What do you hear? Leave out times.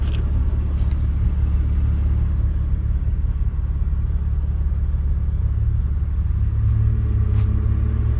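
A 2003 BMW Z4 2.5i's 2.5-litre inline-six idling steadily as a low, even rumble.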